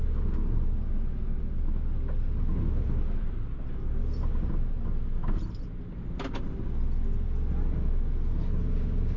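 Mercedes-Benz Unimog U530's diesel engine running steadily, heard from inside the cab, with a couple of sharp clicks or rattles about five and six seconds in.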